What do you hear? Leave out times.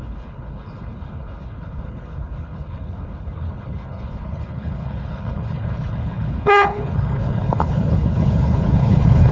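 Pair of English Electric Class 20 diesel locomotives running through at speed.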